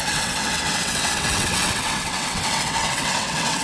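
Miniature coal-fired Clishay beam-engine steam locomotive running past under load with its ride cars: a steady hiss of steam and running noise with a few thin steady tones above it.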